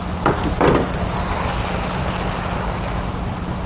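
Two chef's-knife strikes on a plastic cutting board, chopping parsley, about half a second in and a third of a second apart. After them there is only faint room tone with a steady low hum.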